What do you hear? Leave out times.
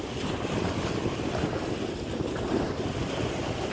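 Water rushing and splashing along the hull of a boat under way, with gusty wind buffeting the microphone.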